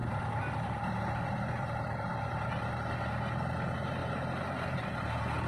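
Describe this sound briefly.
Heavy diesel engines of a JCB 3DX backhoe loader and an Ashok Leyland truck running under load as the loader pushes the stuck truck from behind with its front bucket.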